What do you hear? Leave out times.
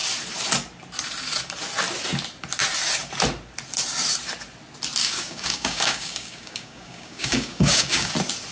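Mail packaging being handled on a table: irregular rustling, crinkling and scraping of cardboard and a plastic shipping mailer.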